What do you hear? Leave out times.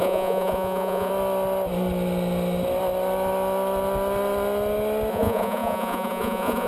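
Sport motorcycle engine at high revs, its pitch rising and falling through the corners, with several abrupt jumps in pitch at gear changes. Heavy wind rush on the onboard microphone runs underneath.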